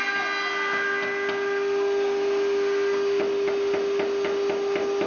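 Multi-spindle 4-axis CNC router running, its spindles giving a steady high whine over the noise of cutters carving rotating wood blanks. From about three seconds in, a regular rapid tapping joins in, about four taps a second.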